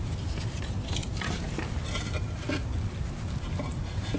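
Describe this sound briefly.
Scattered knocks and scrapes of stones and clay pieces being set down by hand.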